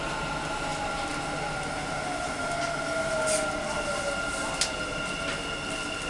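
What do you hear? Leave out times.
Dubai Metro train heard from inside the car as it slows into a station: a whine from the electric drive falls slowly in pitch over a steady rumble and hum of the running train.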